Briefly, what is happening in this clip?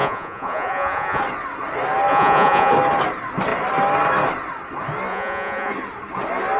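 Fisher plow's electric hydraulic pump motor running in short repeated runs.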